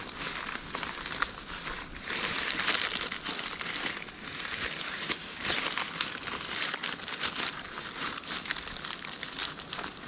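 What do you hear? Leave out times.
Continuous crinkling and rustling, like plastic or nylon being handled.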